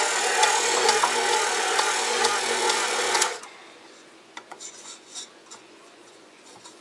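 A KitchenAid Professional HD 475-watt stand mixer, with its all-metal gear drive, runs with a steady motor hum and gear clicking as its dough hook kneads a heavy batch of wet bread dough. About three and a half seconds in it cuts off suddenly. After that come only faint rubbing sounds of a hand on the dough in the steel bowl.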